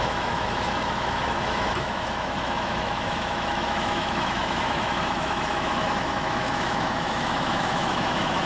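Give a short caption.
Semi tractor's diesel engine idling steadily.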